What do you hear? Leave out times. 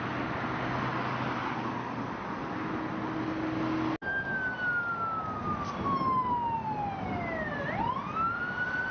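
Jet airliner passing low overhead, its engine noise sweeping slowly down in pitch.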